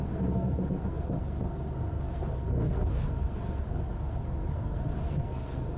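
Toyota Hilux's 2.4-litre four-cylinder diesel idling with a steady low hum, with a few dull thuds, the loudest about three seconds in.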